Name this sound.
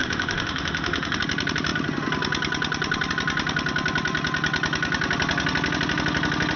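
tractor engine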